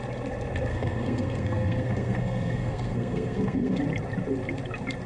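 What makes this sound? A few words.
scuba bubbles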